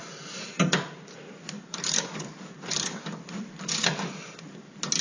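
Socket ratchet wrench ratcheting as it tightens a bolt and nut mounting a stabilizer jack to a trailer frame, a rasping stroke about once a second with fainter clicking between. It cuts off suddenly near the end.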